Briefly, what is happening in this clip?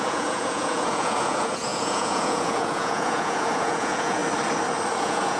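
Hagfish frying on a hot griddle.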